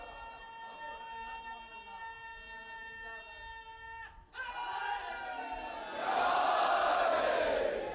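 A hall full of men shouting together in one loud collective response. It swells about four and a half seconds in and is loudest near the end. Before it, a steady pitched tone sounds over a low crowd murmur and cuts off suddenly about four seconds in.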